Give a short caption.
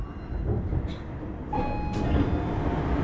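Tobu Tojo Line local train pulling away from a station.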